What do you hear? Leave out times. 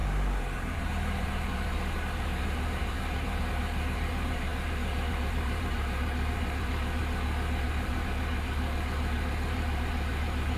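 Dodge Viper V10 cold start.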